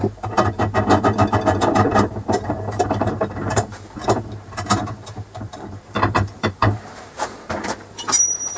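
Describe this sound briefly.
Metal parts of a home-built mini lathe being fitted by hand.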